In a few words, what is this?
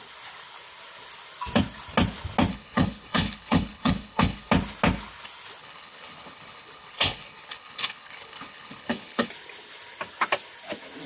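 mallet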